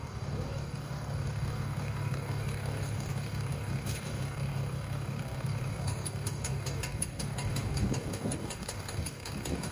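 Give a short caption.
BMW 335i's N54 twin-turbo inline-six idling steadily, freshly installed in an engine swap.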